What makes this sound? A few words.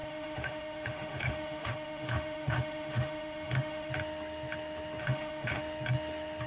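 clicks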